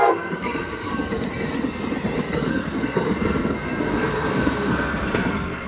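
An Amtrak Capitol Corridor passenger train's horn chord ends just under half a second in. The train then passes at close range, its wheels rumbling and clattering over the rails and the crossing, and the sound eases near the end.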